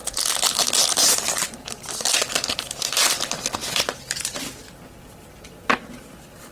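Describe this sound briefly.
Wrapper of a 2008-09 Topps Treasury basketball card pack being torn open and crinkled in the hands.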